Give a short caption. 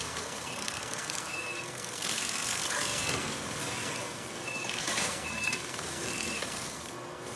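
Takeuchi TL12V2 compact track loader's diesel engine running hard while its Denis Cimaf 180D mulcher head grinds brush, with a few louder surges as it bites into material.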